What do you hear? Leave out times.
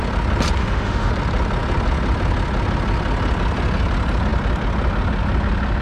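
Massey Ferguson 135's 2.5-litre three-cylinder diesel engine running steadily, with a deep rumble.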